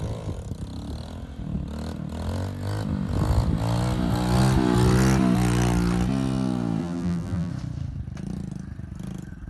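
Small commuter motorcycle engine running and revving as the bike rides up and passes close by. The sound swells to its loudest about halfway through, the pitch bending down as it goes by, then fades to a lower running sound.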